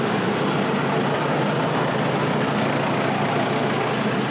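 Steady, even mechanical background drone with no breaks or distinct strikes.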